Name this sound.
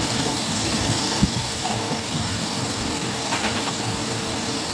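pet dryer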